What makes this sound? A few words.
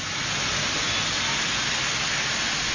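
noise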